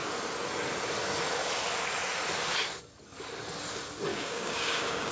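Garden hose spray nozzle hissing as its jet of water washes concentrate out of the spiral riffles of a Neffco centrifuge bowl. The spray stops briefly a little past halfway, then starts again.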